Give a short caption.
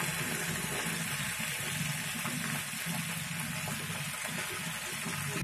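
Freshly added brinjal (eggplant) pieces, still wet from soaking in salted water, sizzling steadily in a pan of hot oil with tempering spices.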